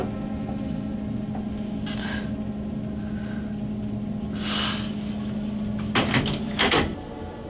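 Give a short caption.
Knocking on a door.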